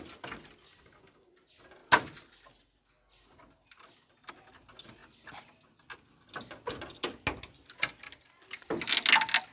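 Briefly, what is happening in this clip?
Handling noises from an old car's hood being opened: scattered knocks and rustling.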